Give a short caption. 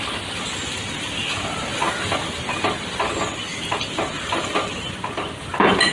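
Onion, tomato and green chilli masala sizzling in a pot as a wooden spatula stirs in two chicken stock cubes to melt.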